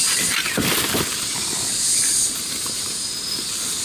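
A steady high-pitched chorus of insects buzzing, swelling about two seconds in. Over it, in the first second and a half, a few short rustles and crackles of hands scraping through soil and dry leaf litter, the loudest about half a second in.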